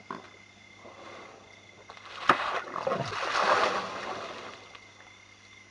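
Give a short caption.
Elephants drinking at a waterhole.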